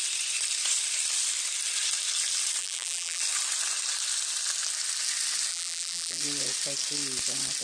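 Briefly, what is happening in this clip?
Sausage patties sizzling in hot oil in a nonstick skillet, a steady high hiss, with a few short knocks scattered through it.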